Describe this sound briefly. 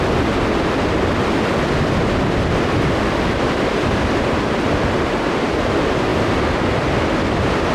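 Ocean surf breaking, heard as a steady, even rush of noise with no single wave standing out.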